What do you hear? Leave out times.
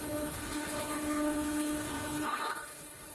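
CNC band saw running, its narrow blade cutting a stepped profile into a wooden board: a steady machine noise with a constant hum.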